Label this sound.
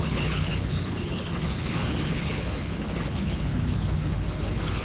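traffic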